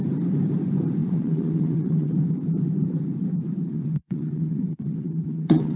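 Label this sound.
room noise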